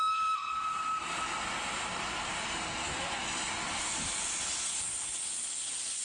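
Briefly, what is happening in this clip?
Narrow-gauge steam locomotive letting off a steady loud hiss of steam.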